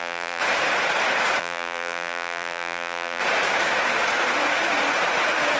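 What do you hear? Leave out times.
Steady hissing noise at an even level, with a few faint clicks.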